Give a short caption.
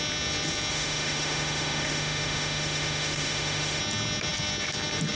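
Steady electrical hum, even in level throughout, with a few faint ticks and soft rustles over it.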